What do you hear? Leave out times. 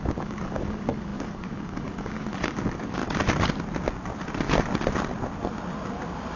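Steady rush of wind and road noise on a bicycle-mounted camera while riding, broken by a few sharp knocks as the mount jolts.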